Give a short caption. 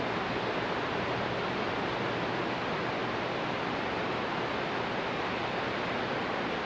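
Distant ocean surf: a steady, even wash of sound with no single wave break standing out.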